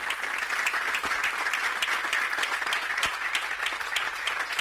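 Audience applause: many people clapping at once, a dense, steady patter of claps.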